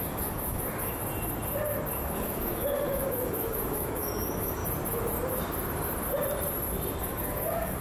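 Crickets chirping in a steady, even high-pitched pulse over a constant low background hiss, with a few faint wavering tones now and then.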